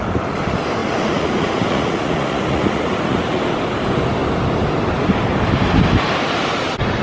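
Ocean surf breaking and washing up a sand beach, a steady rush, with wind buffeting the microphone in gusts, strongest about six seconds in.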